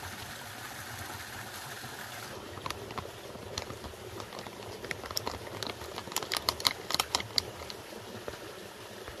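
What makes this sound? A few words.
water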